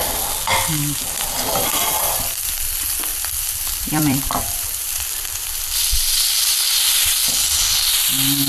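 A tuna melt sandwich sizzling as it fries in a hot frying pan, with a few short clicks and scrapes of a metal spatula against the pan. The sizzle grows louder about five and a half seconds in.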